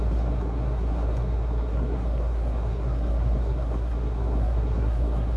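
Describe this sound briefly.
A steady low hum, like a running motor, unchanging throughout.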